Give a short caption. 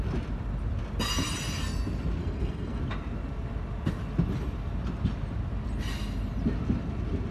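Norfolk Southern passenger cars rolling past at speed, their wheels rumbling and clacking over the rail joints.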